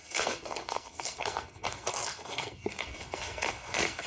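Paper rustling and crinkling in irregular short bursts as a greeting card is handled and opened.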